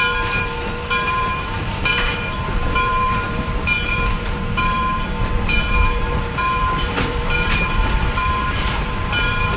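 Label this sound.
locomotive bell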